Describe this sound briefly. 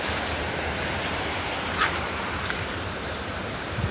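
Steady, high-pitched insect chorus buzzing without a break, over a faint even hiss.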